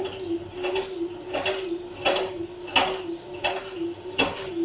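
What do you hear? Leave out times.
Front-loading washing machine tumbling a wet wash load.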